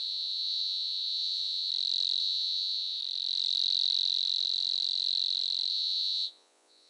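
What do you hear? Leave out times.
Steady night chorus of calling animals, a continuous shrill trill.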